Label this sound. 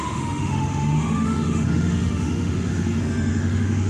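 fire engine siren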